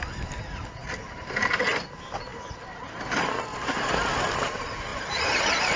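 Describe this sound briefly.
Small electric motors and gearboxes of 1/10-scale RC rock crawlers whining as they creep over rock.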